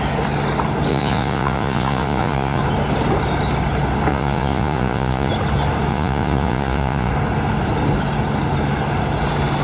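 Lake aeration unit running with a steady low mechanical hum, with two faint ticks midway.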